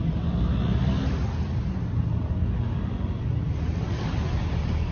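Small waves washing against the shore, with wind rumbling on the microphone.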